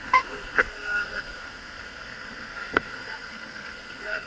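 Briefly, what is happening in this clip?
Stream water heard through a submerged camera.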